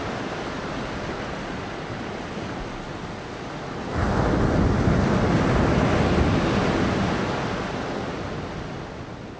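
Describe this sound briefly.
Ocean surf: a steady wash of breaking waves that fades down.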